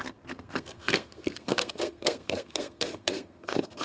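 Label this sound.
shoe scrubbing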